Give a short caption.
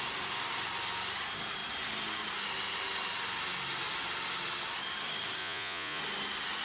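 Cordless drill with a 5/16-inch bit boring through metal.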